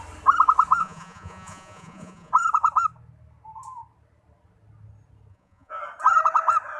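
Zebra dove (perkutut) cooing: three short phrases of about four quick, clipped notes each, spaced a couple of seconds apart. A rooster crows over the last phrase near the end.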